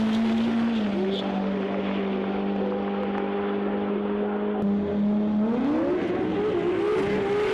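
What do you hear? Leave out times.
Drag-racing engines at full throttle.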